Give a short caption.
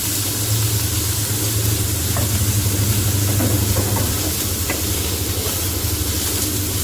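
Chicken pieces sizzling in oil with onion and garlic in a frying pan, stirred with a wooden spatula that scrapes and taps the pan now and then. A steady low hum runs underneath.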